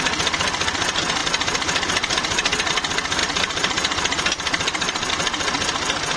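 Tractor diesel engine running steadily with a fast, even clatter, burning a blend of 80% jatropha biodiesel and 20% fossil diesel.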